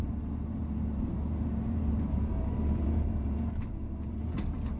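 Bobcat mini excavator's diesel engine running steadily under load while the bucket digs, heard from inside the closed cab, with a few sharp knocks near the end.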